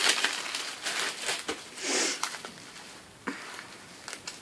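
Packaging rustling and crinkling as a small gift bag and paper note are handled, in quick crackly bursts over the first two seconds, with a short soft rush of noise about two seconds in and only light ticks after.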